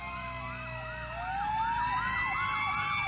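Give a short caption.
Sirens of several passing fire trucks sounding together: long wails that wind slowly up and down, overlapped by fast up-and-down yelps, over the rumble of the trucks' engines.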